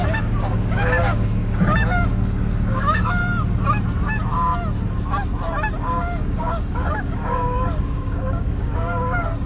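A flock of geese honking in flight, many overlapping calls throughout, over a steady low rumble.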